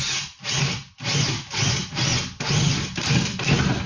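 Power drill boring a large bit through a cabinet's side panel, run in several short spurts with brief pauses, the bit breaking out through the far face near the end.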